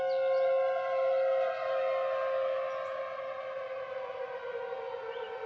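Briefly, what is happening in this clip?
Outdoor warning siren sounding a steady tone.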